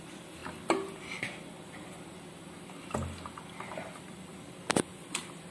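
Raw bone-in beef leg pieces being put into a metal pressure cooker pot: a handful of short, separate knocks of bone and meat against the pot, with a sharp double click about five seconds in.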